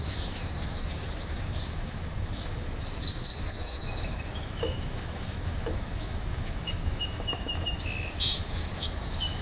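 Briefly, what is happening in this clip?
Birds chirping and calling in short high notes over steady background noise.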